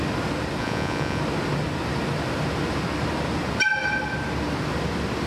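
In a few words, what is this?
electric locomotive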